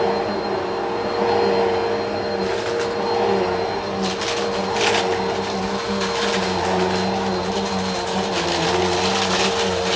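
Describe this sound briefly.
Bissell upright vacuum cleaner running over shag carpet, its motor whine steady but dipping in pitch a few times as it bogs down.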